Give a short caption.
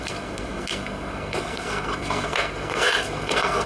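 Small plastic zip bag of metal fittings crinkling and rustling in the hands, with clicks and knocks as the hands work inside a cardboard box.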